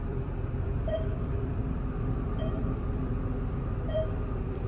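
Glass elevator car running with a steady low rumble, and a short beep about every second and a half as it passes floors.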